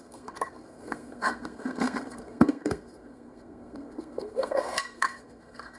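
Metal lid of a tin of paste finishing wax being pried open with a flat metal painter's tool: scattered short metal clicks and scrapes, with the sharpest click a little under two and a half seconds in.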